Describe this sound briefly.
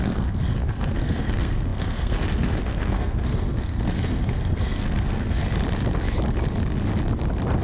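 Steady wind noise rushing over the microphone of a camera on a bicycle moving at racing speed.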